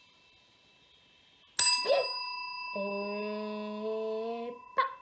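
A chrome desk bell is struck once about two seconds in and rings on, then is struck again briefly near the end. Between the strikes a woman's voice gives one long held sound that rises slightly.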